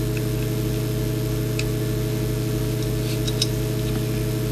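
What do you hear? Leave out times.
Steady low electrical mains hum, with a few faint, scattered ticks and scratches of a small pointed tool picking at a radio's circuit board.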